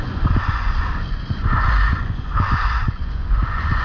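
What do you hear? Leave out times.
Skis carving quick turns down groomed corduroy snow.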